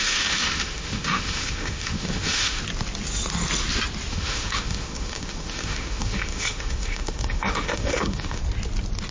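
Plastic carrier bag rustling and crinkling as hands rummage in it, with scattered small clicks and knocks. A louder flurry of rustling comes about seven and a half seconds in.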